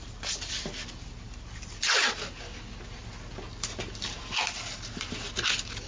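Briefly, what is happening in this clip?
Blue painter's tape being pulled off the roll in several short rips, with light handling clicks as it is pressed onto a wooden block.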